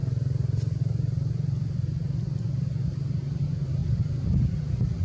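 A low, steady engine rumble, like a motor vehicle running out of sight, growing rougher and a little louder near the end, with a couple of faint ticks near the start.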